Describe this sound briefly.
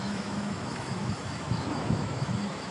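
Insects chirping.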